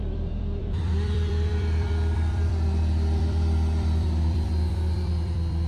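Compact excavator's diesel engine running with a steady deep hum. The sound changes abruptly about a second in.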